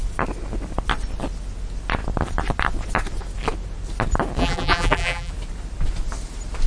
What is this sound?
wood balls handling
Medium to small sized wooden balls handled in hands.